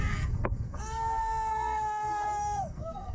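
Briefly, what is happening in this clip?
Women screaming on a Slingshot reverse-bungee ride: three long, high, held screams one after another, over a low rumble.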